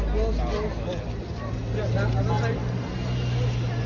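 People talking over a steady low engine drone from a nearby vehicle.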